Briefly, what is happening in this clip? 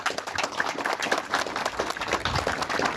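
A small group of people clapping.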